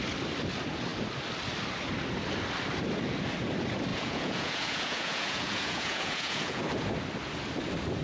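Strong wind buffeting the microphone and choppy sea rushing past the hull of a sailing yacht under way. Two louder hissing rushes come about four and a half and six seconds in.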